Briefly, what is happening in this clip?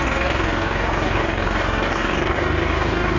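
Hattat 240s compact tractor's diesel engine running steadily as the tractor is driven over rough grass and down a muddy track, its pitch shifting a little with the load.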